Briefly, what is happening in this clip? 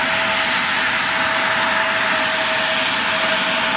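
Jet airliner engines running steadily: a constant whine over an even rush of noise, with no change in level.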